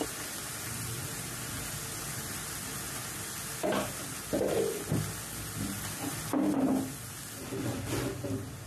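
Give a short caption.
Onion, tomato and green chilli sizzling in oil in a metal kadai.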